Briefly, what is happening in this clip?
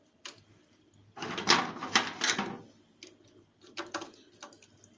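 Screwdriver work on an inverter's screw terminal block as crimped wire ferrules are pushed in and tightened: scattered small clicks, taps and scrapes of metal and plastic.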